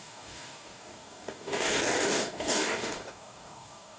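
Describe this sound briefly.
K'nex plastic pieces being handled.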